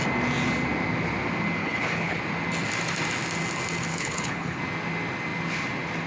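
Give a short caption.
Stick arc welding with a small inverter welder: the electrode arc crackles and sizzles steadily as a weld is laid on the steel of a truck's rear bumper.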